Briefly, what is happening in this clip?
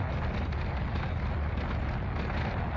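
Timberhawk wooden roller coaster train running along its wooden track: a loud, continuous low rumble with fine rattling clatter of the wheels on the track, swelling a few times as the train goes on.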